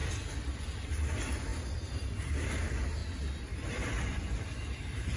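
Double-stack intermodal well cars rolling past: a steady, loud rumble of steel wheels on rail, with a swell of higher rattle roughly every second and a half as the car trucks go by.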